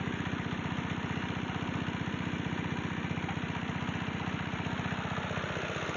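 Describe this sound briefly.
A multipurpose chopper-grinder driven by a single-cylinder 8.5 hp diesel engine running steadily under load, a continuous loud mechanical clatter and hum.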